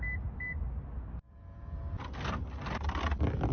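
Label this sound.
truck lock beep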